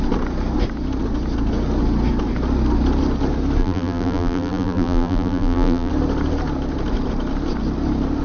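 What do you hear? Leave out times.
Bajaj Pulsar 150 motorcycle engine running under load on a rough uphill track.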